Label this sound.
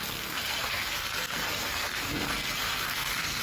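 frying fish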